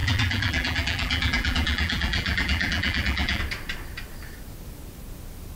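Royal Enfield Classic 500's single-cylinder engine idling with the exhaust silencer removed, a rapid even beat from the open pipe. It cuts off abruptly a little under four seconds in, leaving only faint room tone.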